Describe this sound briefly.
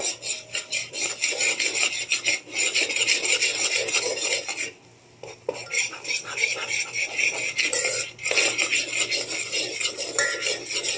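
A spoon stirring and scraping flour into melted butter and oil in a steel pot to cook a roux.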